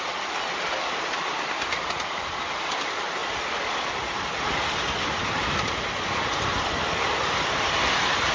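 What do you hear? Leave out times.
A 5-inch gauge miniature steam locomotive running along the track, heard from the riding truck behind it as a steady rolling and running noise.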